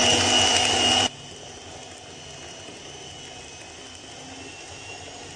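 Panasonic electric stand mixer running with a steady whine as its twin beaters whip eggs and sugar toward a creamy texture. It cuts off abruptly about a second in, leaving only a faint steady hum.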